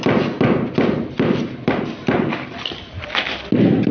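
Rubber mallet tapping a large floor tile down into its mortar bed: a steady run of dull knocks, about two to three a second, with a short pause about two and a half seconds in.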